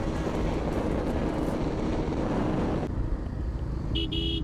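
Motorcycle riding with heavy wind and road rush on the camera microphone, which cuts off suddenly about three seconds in. Near the end a vehicle horn gives two short beeps in quick succession.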